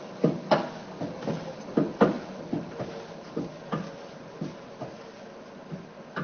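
30-year-old spiral dough mixer running slowly on a variable speed drive, its spiral hook slapping the dough in the bowl in a rhythm of dull thuds over a faint motor hum. The thuds come about three a second at first and space out to about two a second as the speed is turned down.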